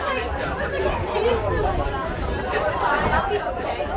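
Several people chatting at once, overlapping voices with no clear words, over a steady low rumble.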